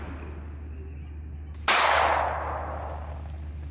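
A single loud firework bang about two seconds in, echoing away over about a second. The fading tail of an earlier bang runs into the start.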